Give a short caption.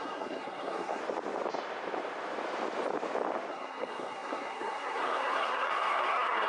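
Car on a city street: road and wind noise while moving.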